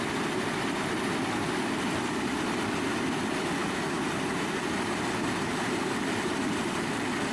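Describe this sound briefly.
Shallow rocky river running over stones and small rapids, a steady rushing of water.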